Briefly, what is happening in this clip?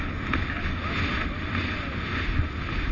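Skis sliding through deep powder snow with a steady swish, mixed with wind rushing over the microphone.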